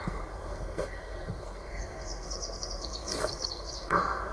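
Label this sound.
hammer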